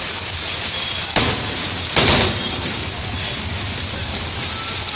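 Two firework shells bursting overhead, about a second apart, the second louder with a short rumbling tail, over a steady hiss of rain and street noise.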